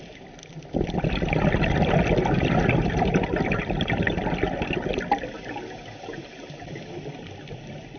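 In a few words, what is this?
scuba breathing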